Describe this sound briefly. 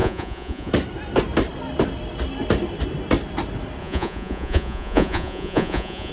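Two coupled Class 323 electric multiple units rolling slowly past, their wheels clicking steadily over rail joints.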